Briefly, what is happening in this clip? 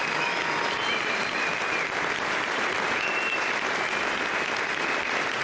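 Concert audience applauding and cheering, steady clapping with several long, high whistles over it.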